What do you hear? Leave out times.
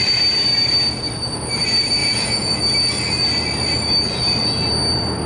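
Czech diesel express railcar passing under power: its engine note gives way to high, steady wheel squeal on the curve as the train goes by. After a cut, a slowly rolling train makes a steady, even running sound with a constant hum.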